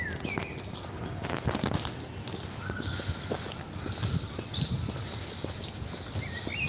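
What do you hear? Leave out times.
Woodland birds singing, short chirps and trills, over the crunch of footsteps on a gravel path.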